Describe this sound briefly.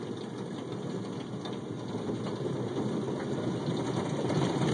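Automatic car wash heard from inside the car: water spray rushing and drumming on the windshield and body.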